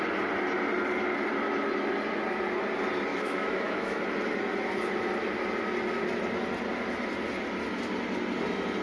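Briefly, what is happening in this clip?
Model trains running on the layout's track, a steady, continuous rolling noise of motors and wheels with no let-up.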